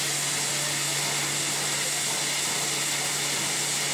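Safety valves of rebuilt Bulleid Light Pacific steam locomotive 34046 Braunton blowing off: a loud, steady hiss of steam with a low hum beneath. Blowing off is the sign that the boiler is at full working pressure while the engine stands.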